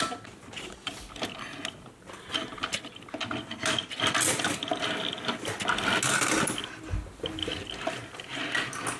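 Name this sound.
toy cars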